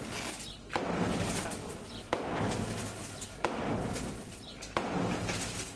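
Hammer blows on the steel floor sheet of a truck body, beating out dents and bulges to straighten it: four heavy strikes about every second and a half, each with a short fading ring and rumble.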